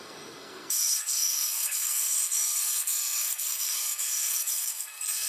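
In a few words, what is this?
bandsaw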